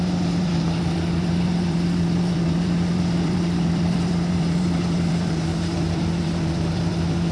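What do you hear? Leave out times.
Tractor-driven groundnut thresher running steadily with the tractor engine, one continuous loud drone with a strong low hum, while bundles of peanut plants are fed into it.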